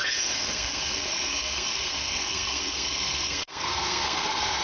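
Stainless steel idli cups clink together once with a short metallic ring, followed by a steady hiss that briefly drops out about two-thirds of the way through.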